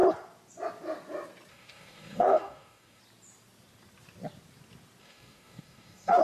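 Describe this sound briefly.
A large dog, a Saint Bernard, barking as a guard dog.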